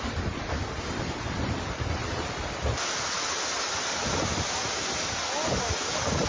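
Strong gusting wind and heavy rain in a severe storm, with wind buffeting the phone's microphone. The recording cuts to a second storm clip about three seconds in.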